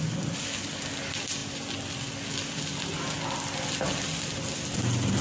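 Egg paratha frying on a flat iron tawa, with oil poured around its edge sizzling steadily. A few sharp clicks break through, the loudest pair about a second in.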